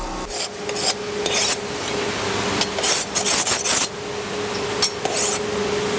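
Hand file rasping across a forged steel blade held in a vise. Several short strokes come irregularly, some single and some in quick runs.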